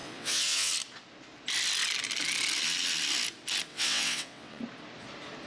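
Ratchet run in several quick bursts, spinning down the bolts of a freshly mounted front brake caliper; the longest burst lasts nearly two seconds.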